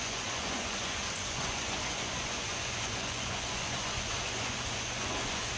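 Steady rain falling, an even hiss with a few faint scattered drip ticks.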